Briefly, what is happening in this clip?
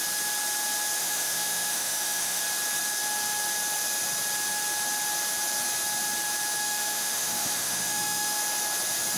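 NeoP4 desktop CNC mill's spindle running steadily while its fine pointed cutter mills an aluminium part: a steady high whine over a constant hiss.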